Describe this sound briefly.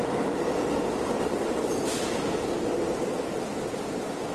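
Keikyu New 1000 series electric train standing at the platform, its equipment giving a steady hum with several held tones.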